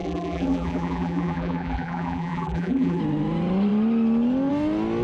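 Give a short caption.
Drift car engine revving hard, its pitch climbing and falling again and again as the car slides, over the screech of spinning, smoking rear tyres.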